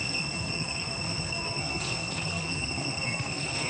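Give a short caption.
Steady high pitched drone of insects, cicadas or crickets, holding several unchanging tones, with faint short chirps repeating.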